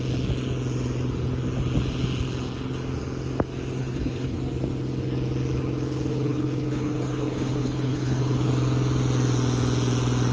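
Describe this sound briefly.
John Deere diesel tractor engine running flat out under heavy load as it drags a weight-transfer sled down the pulling track, a steady, even drone.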